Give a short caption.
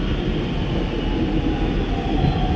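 Electric commuter train approaching along a station platform.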